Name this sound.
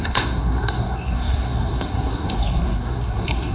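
wok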